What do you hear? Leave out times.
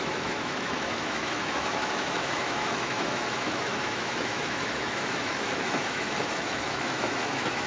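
A multi-car train of JR Tokai diesel railcars (KiHa 40-series and KiHa 11 cars) running past, with engines and wheels on the rails.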